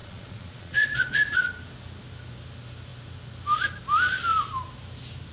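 A person whistling by mouth in a wolf-whistle catcall, in two phrases: three or four quick chirping notes about half a second in, then a note that rises and falls away about three and a half seconds in.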